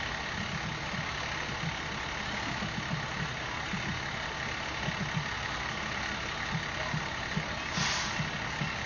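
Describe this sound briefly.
Heavy fire-truck diesel engines running as the apparatus rolls slowly past, a steady rough rumble.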